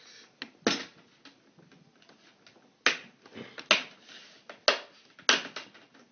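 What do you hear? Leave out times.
Plastic screen bezel of a Toshiba Satellite C55-A5311 laptop being pried off by hand, its clips snapping loose one by one.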